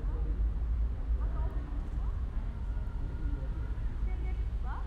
Stallschreiberstraße, Berlin Kreuzberg - building block, inner yard ambience
Stallschreiberstraße, Berlin Kreuzberg, yard between houses, some youngsters hanging around at the playground, cold autumn Sunday afternoon, 2nd pandemic lockdown in town
(Sony PCM D50, DPA4060)